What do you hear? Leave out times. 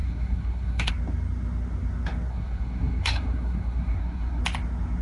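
Single keypresses on a Womier K87 mechanical keyboard fitted with Gateron Brown tactile switches.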